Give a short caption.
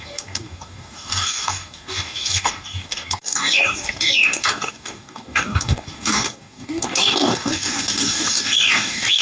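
Clinks of metal utensils.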